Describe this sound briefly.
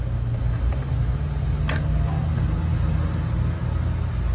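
A low steady rumble.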